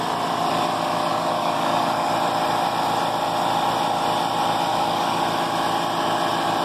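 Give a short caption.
Champion 3500-watt portable generator running steadily under load while it powers a Ridgid twin-tank portable air compressor that is pumping.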